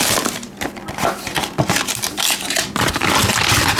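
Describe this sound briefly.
Clear plastic shrink wrap being torn off a cardboard trading-card box and crumpled, an irregular crinkling and crackling with many sharp clicks.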